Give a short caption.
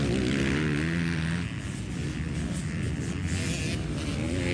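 Several motocross bikes racing, their engines revving up and down over and over, the overlapping notes rising and falling in pitch as the riders accelerate and back off.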